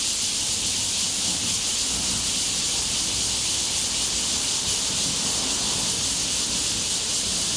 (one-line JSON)
{"title": "月眉國小, Guanshan Township - Cicadas sound", "date": "2014-09-07 09:56:00", "description": "Cicadas sound, Traffic Sound, In elementary school, Very hot weather\nZoom H2n MS+ XY", "latitude": "23.01", "longitude": "121.15", "altitude": "209", "timezone": "Asia/Taipei"}